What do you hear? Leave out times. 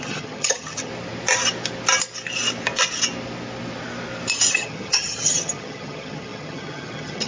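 Metal spoon scraping and clinking against a stainless steel saucepan while thick sauce is poured out of it: a string of irregular clinks and scrapes.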